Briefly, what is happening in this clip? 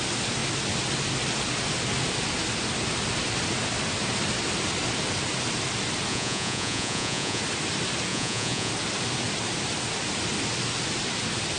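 Heavy rain pouring down steadily, an even, unbroken hiss.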